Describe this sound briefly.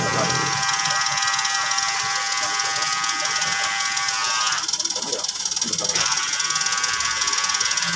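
Electric hair trimmer running with a faint, steady motor buzz as it trims hair.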